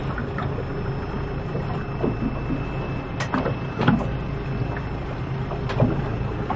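Small boat's motor running steadily with water and hull noise, and a few light knocks partway through.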